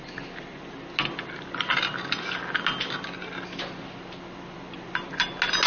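Light clinks and taps of cups, saucers and cutlery on a breakfast table, scattered and sparse, then a quick run of clinks near the end, the loudest just before it ends.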